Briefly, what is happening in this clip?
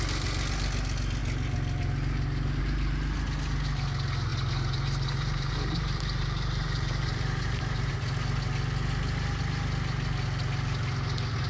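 Car engine and exhaust of a BMW 327i idling steadily, with a low, even exhaust note.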